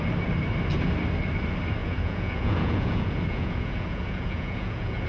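Locomotive moving slowly through a rail yard: a steady low rumble with a thin high whine over it and a brief swell about two and a half seconds in.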